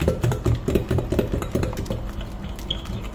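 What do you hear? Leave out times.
Wire whisk beating eggs and sugar by hand in a glass bowl.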